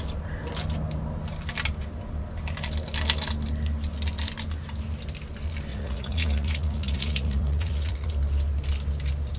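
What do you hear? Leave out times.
Aluminium foil crinkling and tearing in many short crackles as it is wrapped and pressed around a small wooden twig lure, over a steady low hum.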